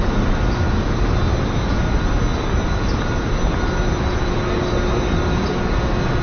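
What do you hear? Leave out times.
Steady low rumble with a light hiss: outdoor urban background noise, with no single event standing out.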